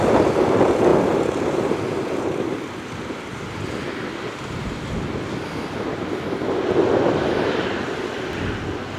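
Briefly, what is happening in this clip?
Vehicles passing by one after another, the sound swelling and fading several times.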